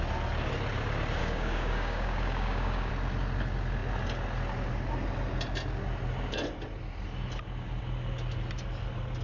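Road roller's diesel engine running at a steady idle, with a few sharp metallic clicks near the middle as parts in the engine bay are handled.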